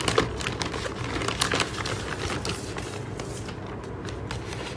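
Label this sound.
plastic bag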